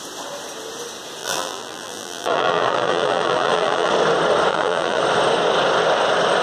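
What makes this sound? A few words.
traffic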